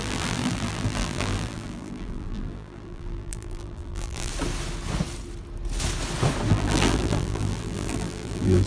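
Plastic bags and cardboard rustling and crinkling in several bursts as things in a dumpster are shifted and handled, with a sharp click partway through; a man's voice comes in near the end.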